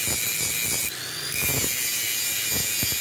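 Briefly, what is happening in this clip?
Electric angle grinder with an abrasive disc grinding a steel badik blade forged from an old diesel-engine bearing. The disc is pressed to the steel and eased off again and again: a steady high grinding hiss.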